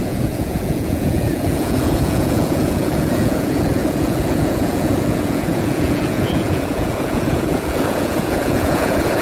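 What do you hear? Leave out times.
Ocean surf breaking and washing onto a beach, with wind rumbling on the microphone.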